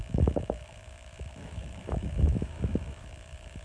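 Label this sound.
hum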